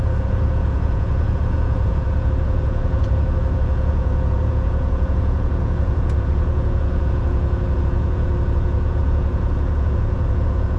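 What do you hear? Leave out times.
Semi truck's diesel engine and road noise heard from inside the cab while cruising: a steady low rumble with a constant hum above it, unchanging throughout.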